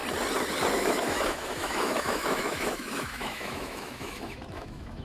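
ZD Racing BX-8E RC buggy being driven hard over loose dirt and gravel, its tyres churning the ground under a faint high motor whine. It is loudest over the first three seconds and then fades.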